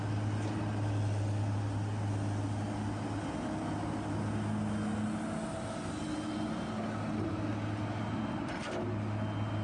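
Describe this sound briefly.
Komatsu PC200 hydraulic excavator's diesel engine running steadily under working load.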